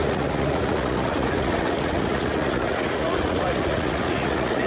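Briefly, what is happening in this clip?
River water rushing steadily through a dam gate, with wind on the microphone.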